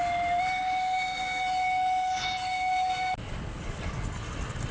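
Steam whistle of the E1060 steam locomotive, one long steady blast that rises slightly in pitch as it opens and cuts off suddenly after about three seconds. The low rumble of the moving train follows.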